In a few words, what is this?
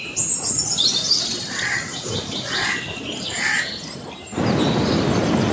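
sizzling oil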